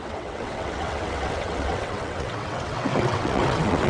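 Steady rush of seaside wind and surf, with wind rumbling low on the microphone.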